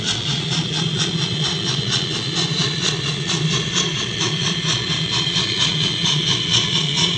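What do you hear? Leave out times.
Model Climax geared steam locomotive running on a model railroad.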